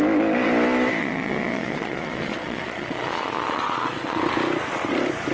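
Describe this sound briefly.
Kawasaki KX-F single-cylinder four-stroke motocross engine heard close up from on the bike while racing.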